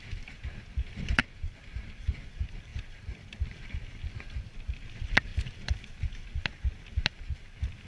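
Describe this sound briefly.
Mountain bike ridden fast over a rough dirt forest trail: a constant jolting rattle and thudding of the bike and camera over bumps and roots, a hiss of tyres and air, and now and then a sharp knock or clack of chain or frame.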